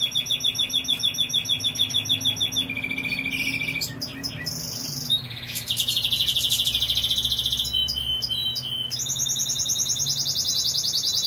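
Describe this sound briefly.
European goldfinch singing.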